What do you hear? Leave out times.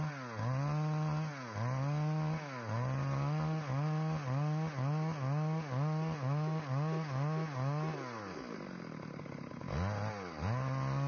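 Stihl MS 382 two-stroke chainsaw at full throttle cutting through a large log.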